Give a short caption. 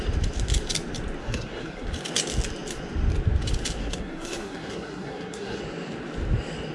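Scattered light clicks and small clattering handling sounds, with a few dull low knocks now and then.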